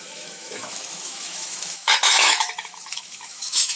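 Onions and chillies frying in oil in a black iron kadai, a faint sizzle. About two seconds in comes a loud clatter and scrape of metal on the pan, then a few lighter clinks near the end, as the uncovered pan is stirred.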